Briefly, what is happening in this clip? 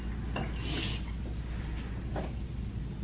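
Small porcelain teapot and teacups handled on a kitchen counter: a few light clinks.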